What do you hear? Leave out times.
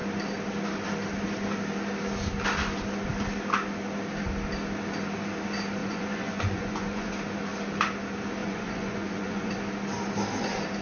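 Steady mechanical hum with a strong low tone, broken by a dozen or so light clicks and taps scattered throughout.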